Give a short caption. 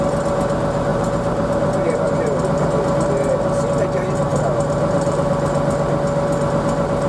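Fishing boat's engine running steadily underway, heard inside the wheelhouse: a constant low drone with a steady high whine over it, never changing in speed.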